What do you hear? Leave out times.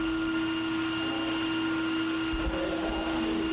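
Large radio-controlled scale model helicopter hovering: a steady, even whine from its drive and rotor, with a strong single tone and fainter higher ones, and a slight wavering in pitch as it moves.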